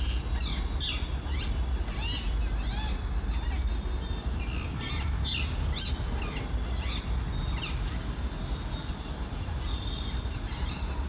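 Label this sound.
parakeet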